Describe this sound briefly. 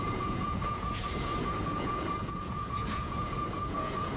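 EMU electric local train running past.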